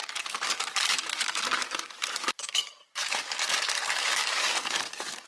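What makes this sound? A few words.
plastic bag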